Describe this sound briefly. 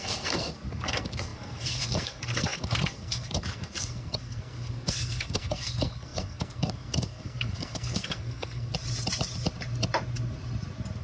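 HP Officejet all-in-one inkjet printer printing pages: a steady low hum with a busy run of short clicks and clacks from the printing mechanism.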